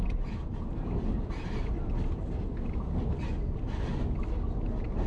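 White Pass narrow-gauge passenger train running: a steady low rumble of the car rolling on the rails, with wind buffeting the microphone.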